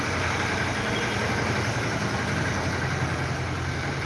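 A machine running steadily: a low hum with a constant rush of noise over it.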